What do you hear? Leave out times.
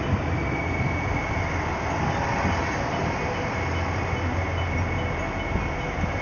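Chizu Express HOT7000-series diesel multiple unit rolling slowly along the platform and coming to a stop, with a steady low rumble from its diesel engines and running gear. A few brief, faint high squeals come from the wheels.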